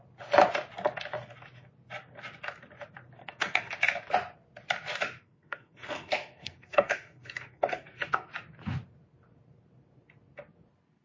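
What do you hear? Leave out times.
Irregular clicks, taps and light scrapes of an Allen key and small metal parts being handled during hands-on assembly.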